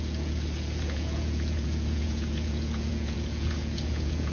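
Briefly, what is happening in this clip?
Work boat's engine running steadily, a low even hum, with a few faint light ticks over it.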